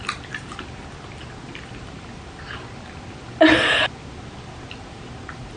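A miniature dachshund licking and nibbling at a freeze-dried treat held in a hand: faint wet clicks, mostly in the first second. About three and a half seconds in, a woman gives a short, loud laugh.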